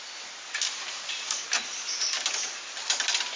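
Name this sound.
rooster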